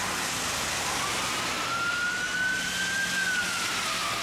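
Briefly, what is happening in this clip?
Siren of a Scania P280 fire engine (heavy rescue pump) on an emergency run.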